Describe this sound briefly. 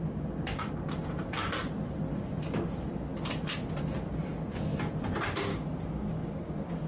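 Camera tripod hardware being handled and fitted: a quick-release clamp and head being mounted on a tripod, giving a dozen or so sharp clicks and knocks at irregular intervals.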